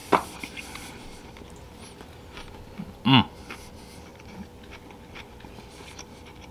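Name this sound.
chewing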